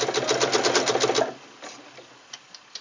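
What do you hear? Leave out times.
Electric sewing machine stitching along a zipper.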